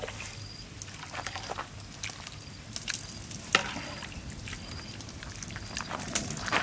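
Water dripping and trickling off freshly boiled whole chickens onto a woven bamboo basket: scattered small drips, with one sharper tap about three and a half seconds in.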